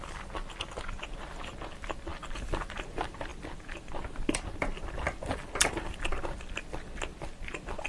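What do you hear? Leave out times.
Close-miked chewing of flatfish-fin (engawa) nigiri, a continuous run of wet mouth clicks and lip smacks.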